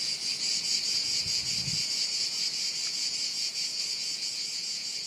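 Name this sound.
insects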